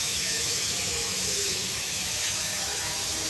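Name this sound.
machine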